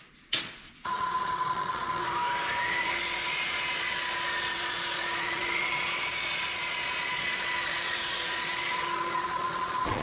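Sliding compound miter saw motor starting about half a second in and running steadily with a high whine while it cuts through an oak board. The pitch of the whine wavers up and down under the load of the cut. Short knocks from the board being set on the saw come first, and the whine stops shortly before the end, leaving a lower rumble.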